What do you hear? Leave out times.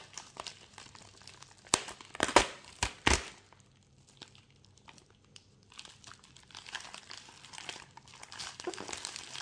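Watch packaging being unwrapped and handled by hand.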